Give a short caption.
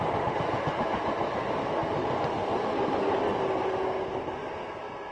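Greater Anglia class 317 electric multiple unit passing.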